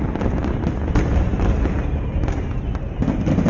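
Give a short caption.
Aerial firework shells bursting in a dense, rapid barrage of booms and crackles.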